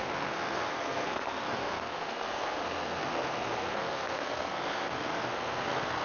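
Heavy downpour: steady, even hiss of rain falling.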